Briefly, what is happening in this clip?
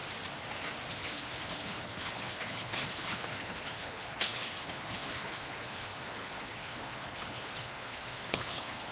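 Insects droning steadily at one high pitch.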